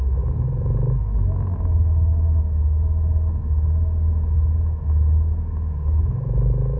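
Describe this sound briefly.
Off-road vehicle engine running on board, its low rumble rising and falling in steps as the throttle is worked over uneven dirt trail.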